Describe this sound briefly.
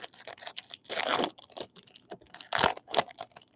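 Foil wrapper of a trading card pack being torn open and crinkled in the hands: a run of quick crackles.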